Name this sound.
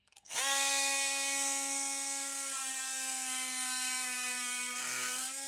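oscillating multi-tool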